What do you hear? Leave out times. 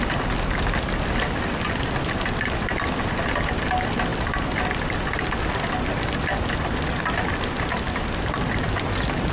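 Light rain falling on a tiled roof: a steady patter with scattered louder single drips standing out at irregular moments.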